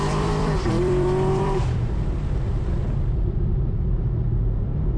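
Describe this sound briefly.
Camaro SS V8 accelerating hard in third gear, heard from inside the cabin.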